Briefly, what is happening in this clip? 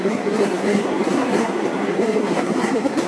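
A passenger train of ICF coaches rolls steadily past with a continuous rumble and clatter of wheels on rail.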